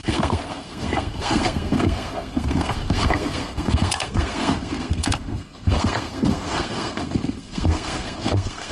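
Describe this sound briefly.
Hands kneading and stirring damp, sticky groundbait in a bucket while dry mix is worked in: irregular rustling and crunching with soft thumps.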